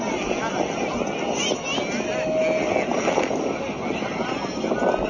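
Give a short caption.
Scattered voices of players on a soccer field over a steady rushing background noise.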